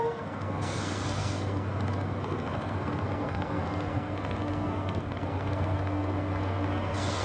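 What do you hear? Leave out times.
NJ Transit commuter train of multilevel coaches rolling past at a station platform, a steady low hum under the rumble of the cars.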